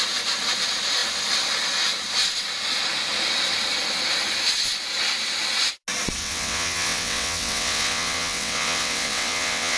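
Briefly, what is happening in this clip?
Oxy-fuel cutting torch hissing steadily as it cuts through a corrugated steel shipping-container panel.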